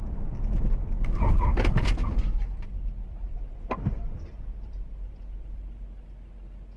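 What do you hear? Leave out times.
Steady low road and engine rumble of a car driving, heard from inside the cabin.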